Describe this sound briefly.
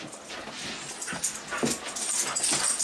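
A dog playing tug of war with a sock, making small whimpering noises amid scattered, irregular scuffles and knocks.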